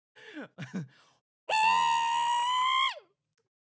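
A high-pitched voiced cry held on one note for about a second and a half, rising slightly and then dropping away at the end, after a brief 'ooh' and a laugh.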